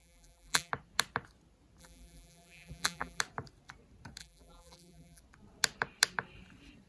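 Membrane keypad of a DSP 0501 CNC engraving-machine handle controller being pressed by finger, the keys clicking in three quick runs of about four presses each.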